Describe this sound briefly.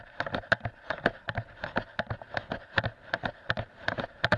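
Handling noise from a body-worn action camera as the wearer walks on concrete.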